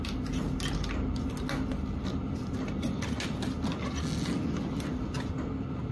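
Light, irregular clicks and ticks of hands working zip ties and a rubber hose guard, over a steady low hum.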